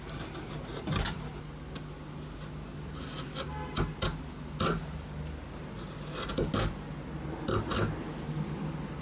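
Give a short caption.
Hand chisel paring a narrow groove into a hardwood knife-handle blank.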